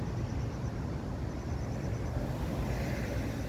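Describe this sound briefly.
Steady rumble of road traffic passing, mixed with wind buffeting the microphone.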